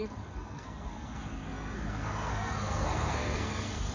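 Road traffic noise: a low rumble throughout, with a passing vehicle swelling louder over the last couple of seconds.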